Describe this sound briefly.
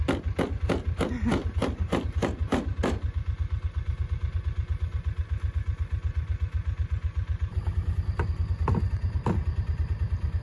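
Small utility vehicle's engine running steadily with a low, even throb.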